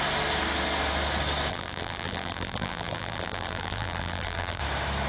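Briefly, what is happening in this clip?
Underfloor diesel engines of a Class 150 diesel multiple unit running with a steady low drone.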